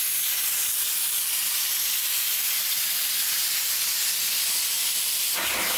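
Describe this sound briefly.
Hot-water extraction upholstery tool on fabric: its vacuum suction makes a steady, loud hiss.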